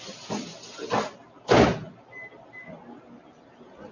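Rustling and light knocks at a refrigerator, then one loud thud of its door shutting just under two seconds in, followed by two short high beeps.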